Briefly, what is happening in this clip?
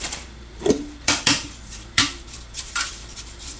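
A greased metal tube cake pan being dusted with flour and handled: scattered sharp knocks and taps of the metal pan.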